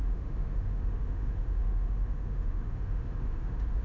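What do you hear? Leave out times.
Steady road noise of a car driving: a constant low rumble of tyres and engine.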